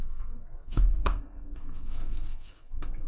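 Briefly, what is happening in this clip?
Trading-card packs being torn open and handled: foil wrappers tearing and crinkling, with scattered sharp clicks.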